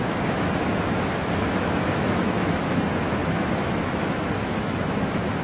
Soundscapes > Indoors
Raining-hard-on-roof-from-inside
This was recorded on my last floor appartment, and it was raining hard with wind just above my head. For ambiant use in the background.
indoors, roof, cozy, wind, storm, raindrops, windy, rain, raining